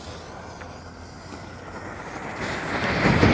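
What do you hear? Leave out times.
Small Category 1 ground firework going off.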